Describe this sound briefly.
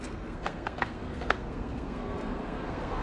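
A cat eating wet food from a plastic dish.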